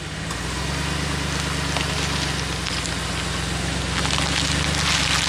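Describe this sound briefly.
Chevrolet pickup truck's engine running at low speed as it pulls a boat trailer up the ramp, getting louder as it comes closer.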